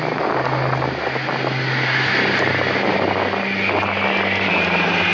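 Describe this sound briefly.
Boeing 787 Dreamliner on final approach with its landing gear down: steady jet engine noise.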